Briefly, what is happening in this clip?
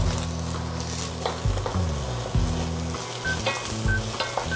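Diced onion and garlic sizzling as they fry in oil in a copper-clad skillet, stirred with a wooden spoon that knocks and scrapes against the pan now and then.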